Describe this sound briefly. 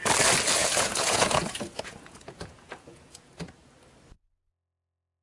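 Frozen fish packages in stiff freezer paper being handled in a freezer.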